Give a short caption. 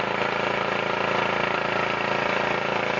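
Small single-cylinder engine of a walk-behind motor hoe (rotary tiller) running steadily at an even pitch while it tills the soil.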